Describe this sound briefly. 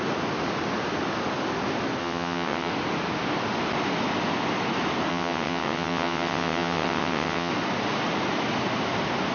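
Bow River whitewater rapids: a steady, loud rush of fast-flowing water pouring over rocks, unchanging throughout.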